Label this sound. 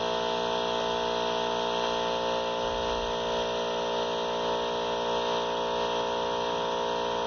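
CNC mill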